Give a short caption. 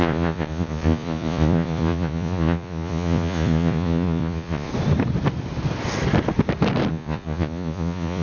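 Heavy wind buffeting the microphone of a camera moving at downhill skateboarding speed, over the rumble of skateboard wheels rolling on asphalt. Several brief, louder hisses come and go.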